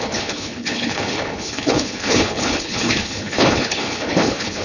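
Steel spoon stirring and scraping grated coconut, dried red chillies and whole spices as they dry-roast without oil in a metal kadai. It gives irregular scrapes and dry rattles.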